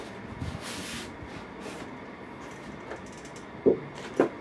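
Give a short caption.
Cardboard outer sleeve being slid up and off a large figure box.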